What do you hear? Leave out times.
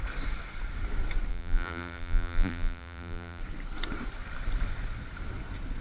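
Rowing eight under way at a rate of 28 strokes a minute, heard from the cox's seat.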